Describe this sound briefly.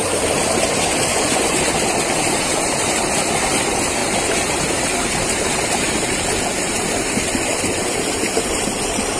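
Steady rush of water falling and running at a waterfall that is low in the dry season, with only two of its five streams still flowing.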